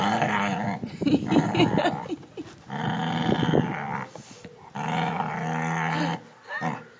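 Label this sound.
dog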